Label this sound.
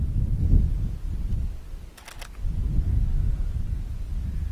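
camera shutter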